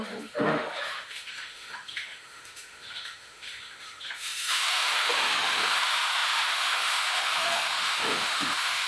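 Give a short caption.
Water spinach (kangkung) goes into a hot wok of frying belacan.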